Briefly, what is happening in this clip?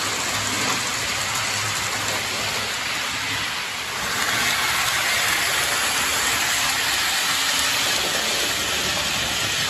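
Model electric locomotive (DB class E103) and its TEE coaches running along a model railway: a steady rushing of wheels on the track with a faint low motor hum.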